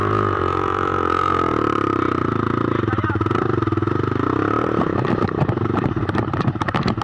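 Dirt bike engine revving as the bike pulls away over a rough dirt trail, its pitch rising and falling with the throttle. From about four and a half seconds in, quick knocks and rattles come in as the bike bounces over the ground.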